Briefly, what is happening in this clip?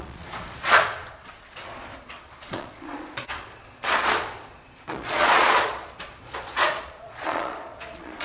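Steel notched trowel spreading and combing tile adhesive onto a rendered wall.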